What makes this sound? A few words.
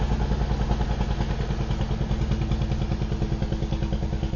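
boat engine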